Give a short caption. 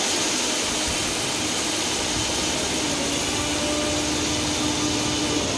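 Small river fish frying in hot oil in a wok: a steady sizzle.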